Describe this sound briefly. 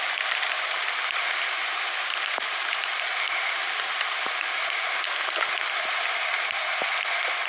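Steady rain falling: a constant hiss with many irregular sharp ticks of individual drops.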